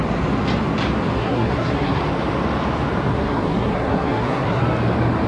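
GE ES44DC diesel locomotives and freight cars rolling slowly past, a steady rumble with a low engine hum. There are two sharp clicks about a second in.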